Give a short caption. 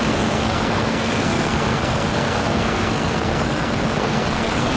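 Onboard audio of a SkyHunter FPV plane in flight: a steady rush of wind over the microphone with the steady hum of its electric motor and propeller.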